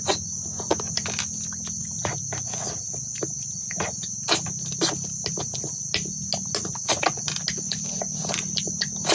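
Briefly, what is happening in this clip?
Cooked river snails sucked out of their shells by mouth: irregular sharp sucking clicks and slurps, with the shells clicking as they are handled. A steady high chirring of crickets runs behind.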